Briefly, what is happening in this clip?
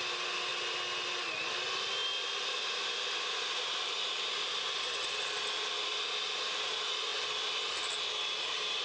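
Handheld electric mixer beating egg whites toward stiff peaks in a glass bowl.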